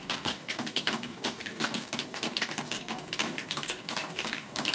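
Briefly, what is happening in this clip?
Rain falling on a sheet of watercolor paper: a dense, fast patter of drops striking close by.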